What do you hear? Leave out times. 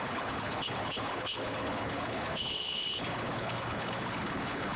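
Loud, steady roar of wind and road noise from a vehicle driving alongside a trotting tanga horse.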